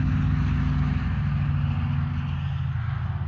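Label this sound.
motorcycle engine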